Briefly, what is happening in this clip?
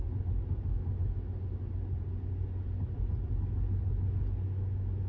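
Steady low rumble of road and engine noise heard inside a Mercedes-Benz car driving on a wet road, growing slowly louder.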